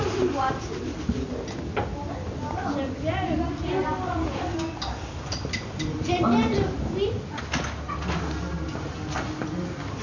Couloir de la SEGPA, collège de Saint-Estève, Pyrénées-Orientales, France - Couloir de la SEGPA, devant la classe de M. Combes
Dans le couloir de la SEGPA, devant la classe de M. Combes.
Preneur de son : Anthony.
18 February, 14:40